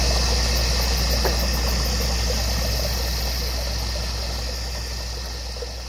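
A steady low engine-like hum under a steady high-pitched hiss, slowly fading out.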